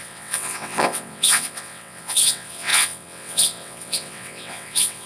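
Rope squeaking in short, sharp pulls as it is drawn through and tightened in the woven seat of a charpai, about seven squeaks, one every half second to a second. About half a second in there is a louder knock as the rope snaps taut against the wooden frame.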